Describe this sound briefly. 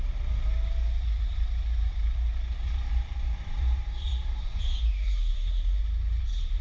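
Go-kart at speed, heard from onboard: heavy wind rumble on the microphone, with the kart's motor rising in pitch several times along the straights.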